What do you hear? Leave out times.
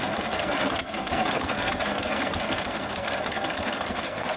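Small single-cylinder Lister stationary engines running with a regular beat.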